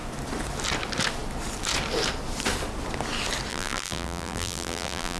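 Pages of a Bible being turned: a series of short, crisp paper rustles, a few each second, with a slightly louder one a little past three and a half seconds in.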